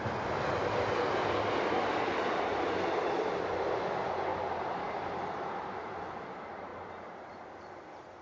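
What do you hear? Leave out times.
A train passing the lineside.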